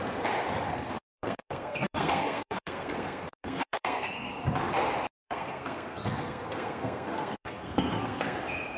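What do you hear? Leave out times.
Squash rally: the ball smacking off rackets and the court walls, with shoes squeaking short and high on the wooden floor. The audio cuts out completely for a moment several times.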